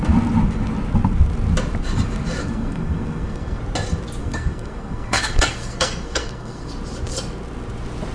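Stainless steel mixing bowl scraping and clinking against a drinking glass as thick eggnog is poured from it. There are scattered light clicks, most of them a little past halfway.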